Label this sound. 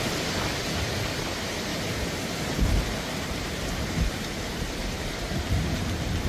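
rain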